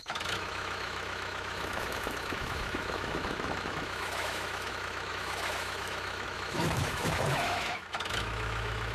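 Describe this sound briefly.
Tractor engine running steadily.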